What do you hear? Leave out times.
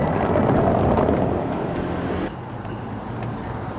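Cars passing close on a cobblestone street, their tyres rumbling over the cobbles.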